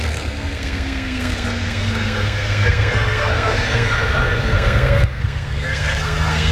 Lillingstone Dayrell with Luffield Abbey, UK - british motorcycle grand prix 2013 ...
motogp fp2 2013 ...
Towcester, UK